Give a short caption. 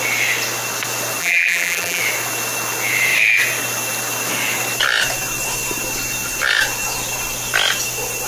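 Toucan calling.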